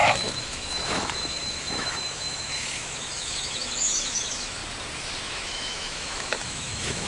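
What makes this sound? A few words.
ambience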